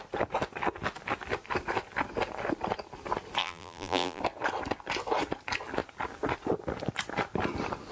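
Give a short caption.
Close-miked mouth sounds of a man chewing mouthfuls of bibimbap and spicy cabbage soup: a continuous run of small smacks and clicks.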